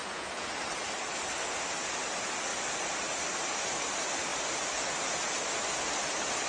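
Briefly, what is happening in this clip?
A steady rushing noise, like running water or wind.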